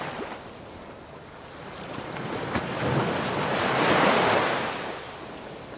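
Gentle ocean surf from a background nature soundscape: a soft wash swells up about two seconds in, peaks, and fades away again. A few faint high ticks come just before the swell.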